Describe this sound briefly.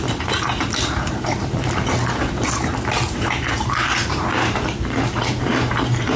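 A person eating fried chicken.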